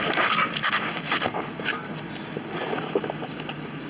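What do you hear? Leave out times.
Handling noise from the recording device being grabbed and moved by hand.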